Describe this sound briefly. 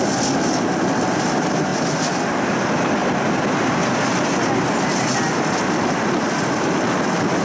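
Electric tram pulling away from a stop.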